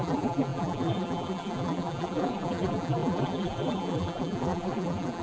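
Steady noise of city traffic and wind, with a faint thin high whine that comes and goes twice.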